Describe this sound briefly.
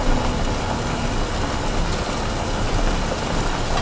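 Pot of udon boiling on the stove: a steady, even rumbling hiss.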